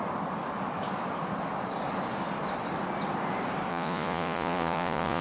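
Birds singing in the dawn chorus, short high chirps scattered through the first few seconds over a steady background hiss; a low rumble builds near the end.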